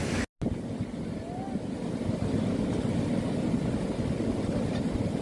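Floodwater rushing over a weir, a steady low rushing noise with wind buffeting the microphone. The sound cuts out for an instant about half a second in.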